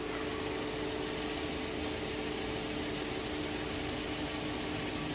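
Steady mechanical hum over a constant noise, with one short sharp click near the end.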